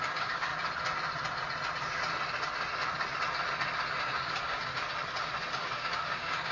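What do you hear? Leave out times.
Recorded diesel switcher engine sound played by an ESU LokSound V5 Nano decoder through a tiny 8x12 mm sugar cube speaker in an N scale VO-1000 model, running steadily.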